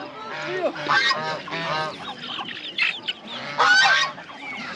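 Several geese honking, many calls overlapping, with a loud burst of honks about four seconds in.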